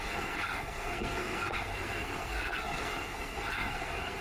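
Kayak paddle strokes in the sea, a splash about once a second, with water sloshing and dripping around the kayak's hull.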